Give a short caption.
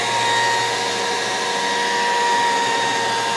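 Electric chainsaw on a chainsaw mill running steadily as it rips lengthwise through a log to cut a board, wound forward by a remote crank feed. It gives a constant whine that wavers only slightly in pitch.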